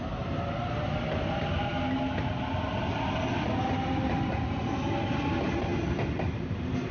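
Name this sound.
electric train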